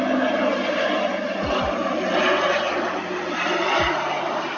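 ATR 72 turboprop's engines and propellers droning steadily as the airliner touches down and rolls along the runway.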